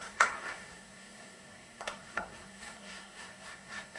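A pointed knife scoring lines through a sheet of sesame-and-jaggery chikki in a steel tray, the chikki just starting to harden. It makes quiet scraping with a few sharp scrapes, about half a second in and again about two seconds in.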